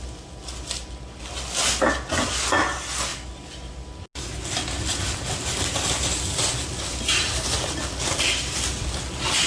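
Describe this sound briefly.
Plastic cling wrap crinkling and rustling in the hands, with light clinks and knocks of a glass pie dish on a stone counter.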